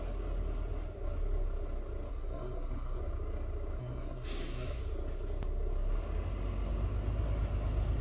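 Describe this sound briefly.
Ride on the upper deck of a Volvo B9TL Wright Gemini double-decker bus under way: steady low rumble of its six-cylinder diesel engine and road noise.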